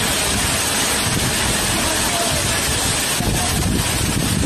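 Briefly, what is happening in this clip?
Heavy, wind-driven rain pouring onto a flooded pavement: a steady, dense hiss with irregular low rumbling underneath.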